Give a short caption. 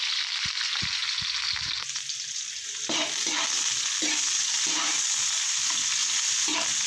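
Sliced onions and garlic sizzling in hot oil in a wok, with a spoon clacking and scraping against the pan as they are stirred.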